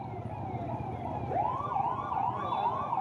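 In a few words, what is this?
siren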